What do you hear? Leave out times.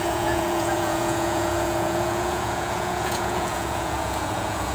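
Sugarcane harvester's engine running steadily at working speed.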